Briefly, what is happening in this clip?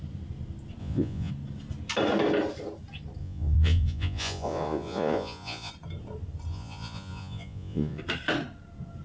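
Cooked soy milk poured from a frying pan into a glass dish, trickling and dripping, with scattered knocks and clinks as the pan is handled.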